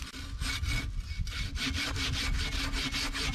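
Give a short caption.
Hand saw cutting through a peeled log.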